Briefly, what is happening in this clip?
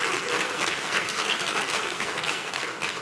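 Audience applauding.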